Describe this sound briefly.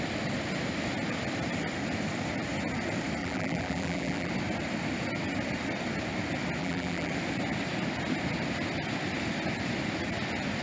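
Mrežnica river water rushing steadily over a low cascade across the river.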